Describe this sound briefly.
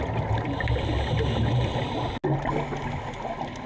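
Underwater audio of scuba divers' regulator exhaust bubbles gurgling and rushing, muffled through the camera housing.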